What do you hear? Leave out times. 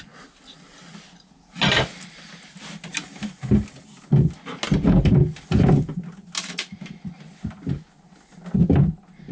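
Irregular knocks, clunks and clatter of hand tools and parts being handled while work starts on a boat's engine, which is now switched off.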